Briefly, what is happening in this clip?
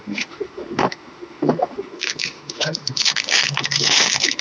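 Hands tearing open and unwrapping the wrapper of a hockey card mini box, a run of quick crinkles and rustles.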